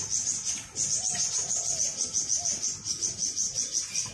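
A high-pitched, steady pulsing trill of an insect, cricket-like, at about six pulses a second, with a single low knock at the very start.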